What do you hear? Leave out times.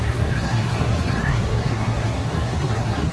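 Outdoor marsh ambience: wind rumbling on the microphone, with faint scattered bird chirps.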